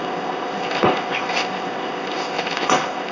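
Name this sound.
throwing knife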